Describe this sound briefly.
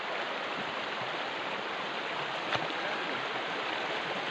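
Steady rush of a mountain river.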